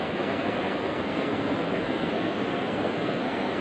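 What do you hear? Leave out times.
Shallow rocky stream rushing steadily over and between boulders.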